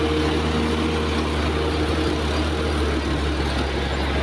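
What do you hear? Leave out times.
Diesel engines of a loaded dump truck and an excavator running, the engine pitch stepping up and down as the truck pulls away.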